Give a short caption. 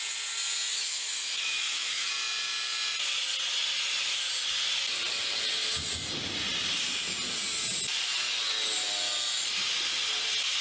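Angle grinder with an abrasive disc grinding down a wooden axe handle to shape it. The motor's pitch wavers up and down as the disc is pressed into the wood.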